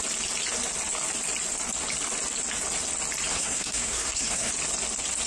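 Parippu neyyappam cakes deep-frying in hot oil in an aluminium wok: a steady bubbling sizzle with many small crackles.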